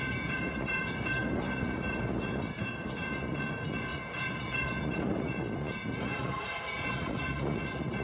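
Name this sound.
train horn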